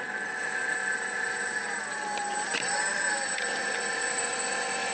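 Motor and propeller of a radio-controlled Piper Pacer model running at low throttle while taxiing, its pitch dipping and rising once in the middle. A single sharp click about three seconds in.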